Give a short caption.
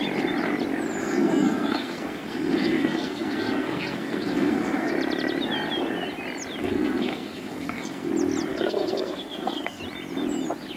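Low animal calls, grunts or bellows, repeating irregularly and overlapping, with birds chirping throughout.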